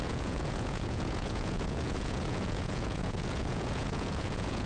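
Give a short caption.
Constant heavy wind rush on the microphone of a camera mounted on the front of a Honda CB400 motorcycle, mixed with the bike's engine running at a steady cruise.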